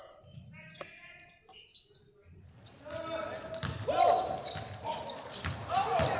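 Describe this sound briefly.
Basketball bouncing on a gym floor during a game, with people's voices and shouts in the hall.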